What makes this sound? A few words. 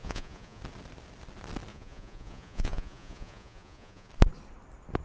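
knocks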